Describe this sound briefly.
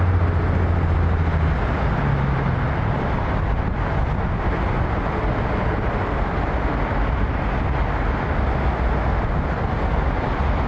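Steady road traffic: a continuous rush of tyres and engines, with the low hum of single heavier vehicles swelling and fading now and then.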